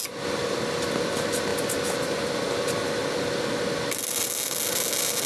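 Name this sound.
welder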